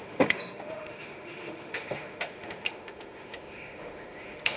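Scattered light clicks and taps from handling a Canon imageRUNNER 6255-series copier's control panel and main power switch, with a short high beep about half a second in. A sharper click comes near the end at the power switch.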